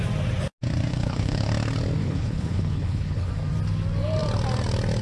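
ATV engine running in deep mud. The sound drops out completely for a moment just under a second in, then the engine carries on steadily.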